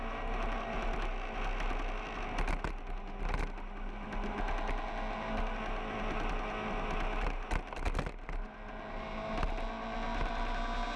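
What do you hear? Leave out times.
A racing engine running hard at high revs.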